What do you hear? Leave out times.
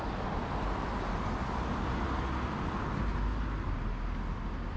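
Road traffic at night: a steady low rumble of engines and tyres.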